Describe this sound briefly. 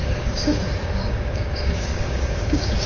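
Hall room tone during a pause on stage: a low steady hum with a few faint rustles of movement.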